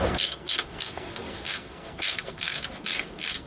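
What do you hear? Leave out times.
Ratcheting screwdriver clicking as it drives screws into the sealing plate of a clutch servo housing.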